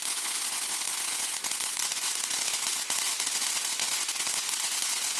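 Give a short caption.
TNT Broadway Show fountain firework spraying sparks.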